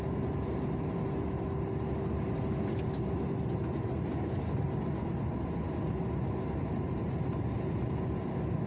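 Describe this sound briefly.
Steady engine and road noise inside a moving vehicle's cab on the highway, a constant low drone with a steady hum that sinks slightly in pitch.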